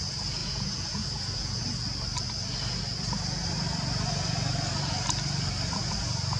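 Outdoor ambience: a steady high-pitched drone over a low rumble that grows a little louder about halfway through, with a few faint ticks.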